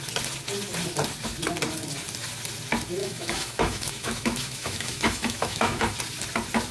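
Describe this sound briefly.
Plastic spatula stirring and scraping scrambled eggs in a nonstick frying pan, with many small irregular clicks and taps against the pan over a faint sizzle.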